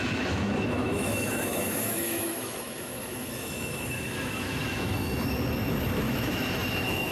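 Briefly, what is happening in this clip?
Freight cars of a CSX train rolling past on the rails.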